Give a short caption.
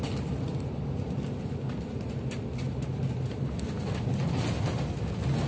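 Bus engine and road noise heard from inside the moving bus.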